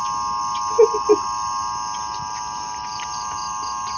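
Steady chorus of night insects such as crickets: a constant high trilling, with two short low sounds about a second in.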